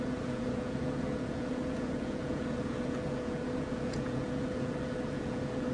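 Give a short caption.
Steady machine hum, like a fan or other appliance running in the room, with a few faint clicks.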